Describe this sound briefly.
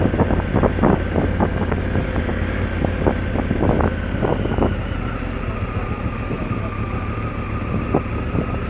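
Honda Africa Twin CRF1000L's parallel-twin engine running at low city speed.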